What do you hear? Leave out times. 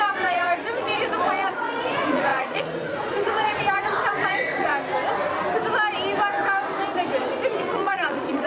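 Many children chattering at once in a large room, with a girl's voice speaking close by over the hubbub.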